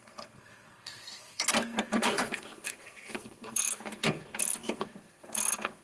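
Ratchet wrench clicking in short repeated strokes, tightening a bolt into a pre-threaded hole to fasten a bracket. The clicking starts about one and a half seconds in and comes in bursts about once a second.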